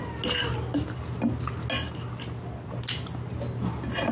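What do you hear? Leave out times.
Close-up eating: chewing and mouth sounds.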